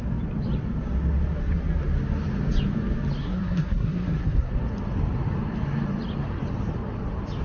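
City street ambience: a steady low rumble of traffic, with several short, falling bird chirps scattered through it.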